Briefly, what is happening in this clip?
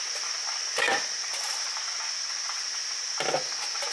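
Steady, high insect chorus of the forest. Scattered knocks and taps come from a long bamboo pole being handled and from steps on rock and bamboo slats.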